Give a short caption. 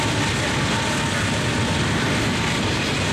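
Heavy loaded coal train passing.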